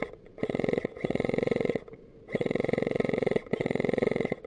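Airsoft electric gun (AEG) firing full-auto: rapid strings of shots, about twenty a second, with the gearbox buzzing under them, in five short bursts of under a second each, the last running on past the end.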